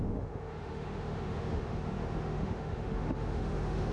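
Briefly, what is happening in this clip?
Crane engine running steadily with a constant droning hum, while wind buffets the microphone.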